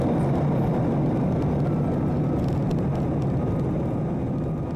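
Cabin noise of an Airbus A320-family jet rolling down the runway just after touchdown, with its ground spoilers raised. It is a loud, steady rumble of engines and wheels that eases slightly near the end.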